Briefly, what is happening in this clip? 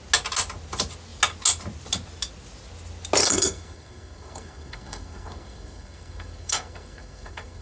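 Irregular metallic clinks and taps of tools and steel parts being handled at a stopped lathe's toolpost.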